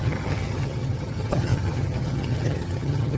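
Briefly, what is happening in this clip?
Apple and walnut filling sizzling softly in a steel pot as its sugar syrup cooks down to a caramel, stirred with a wooden spoon that knocks lightly against the pot a couple of times.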